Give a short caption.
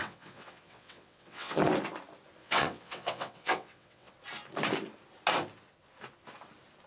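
Shovel digging into packed soil and stones on a dirt floor, with dirt tipped into a wheelbarrow.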